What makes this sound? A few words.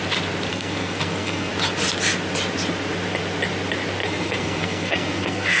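room tone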